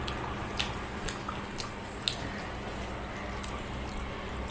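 Fingers mixing rice with runny mung dal on a plate: faint wet squishes and small sticky clicks, about one every half second in the first half, over a low steady hum.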